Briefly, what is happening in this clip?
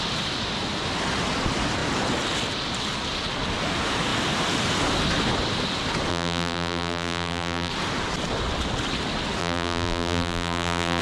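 Steady rush of whitewater rapids with wind on the microphone.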